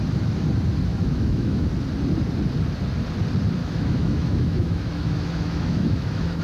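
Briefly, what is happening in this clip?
Engine and road noise heard from inside a moving vehicle, a steady low rumble with wind buffeting the microphone.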